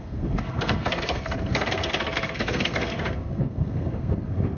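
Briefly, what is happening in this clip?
Mini excavator running with a Ghedini TK-series hydraulic auger drive unit, with wind on the microphone.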